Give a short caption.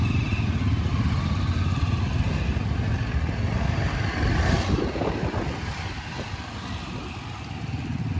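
Yezdi Adventure single-cylinder motorcycle engine running under load on a rough off-road trail, surging louder a couple of times as the throttle is opened.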